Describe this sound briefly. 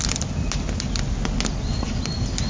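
Wood fire burning in a double log fire, crackling with irregular sharp pops and snaps.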